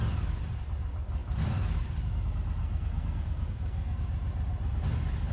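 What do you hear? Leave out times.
Yamaha Virago's air-cooled V-twin engine running just after starting, its revs rising and falling a few times. It is running on newly replaced ignition coils, plug wires, caps and iridium spark plugs.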